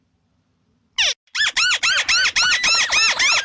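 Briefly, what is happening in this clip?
White-browed crakes giving their chattering call.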